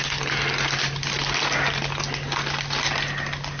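Thin plastic zip-lock bag of LEGO parts crinkling and rustling in irregular little crackles as hands pull and fumble at its stubborn zip seal.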